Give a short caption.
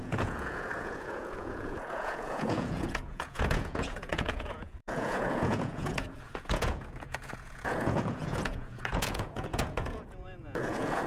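Skateboard wheels rolling over concrete, broken by repeated sharp clacks of the board's tail popping, hitting ramp edges and landing.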